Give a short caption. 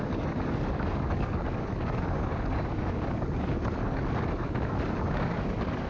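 Steady wind rush over a helmet-mounted camera's microphone at cruising speed, with the Honda CB500F's parallel-twin engine and tyre noise running underneath at an even pace.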